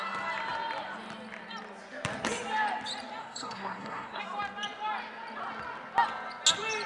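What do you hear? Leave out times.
Basketballs bouncing on a hardwood court during warmups, with a few sharp bounces standing out.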